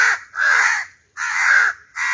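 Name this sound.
crow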